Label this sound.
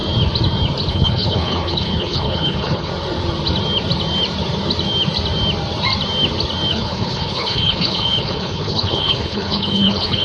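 bird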